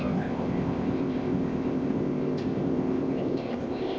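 Moscow Metro train running, heard from inside the carriage: a loud, steady rumble of wheels on rails with a steady low hum.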